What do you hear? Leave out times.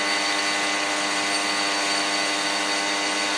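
Small electric motor on a homemade tire-to-syngas rig running steadily: a hum of many even tones over a steady rushing noise.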